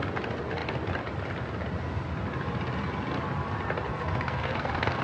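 Fireworks going off in a continuous barrage: a steady, dense rumble of overlapping booms with many small sharp cracks.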